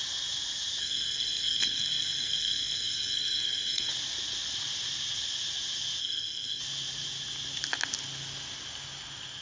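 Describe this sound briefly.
Steady, high-pitched drone of insects.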